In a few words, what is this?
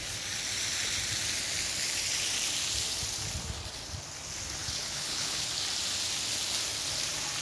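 wind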